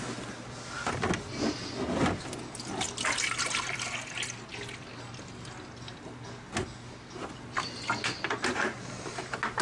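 Milk pouring from a gallon jug into a blender jar, a steady liquid splashing as the jar fills. A series of sharp knocks and clatters comes near the end.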